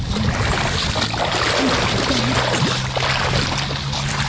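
Footsteps wading through shallow river water, splashing with each step over the sound of the flowing water. A faint steady low hum joins in from about halfway through.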